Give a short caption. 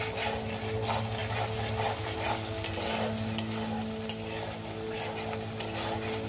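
A metal spatula stirring and scraping spice paste around a kadai, with the oil frying and sizzling. This is the stage of frying the ground masala down (kosha) before the vegetables go in.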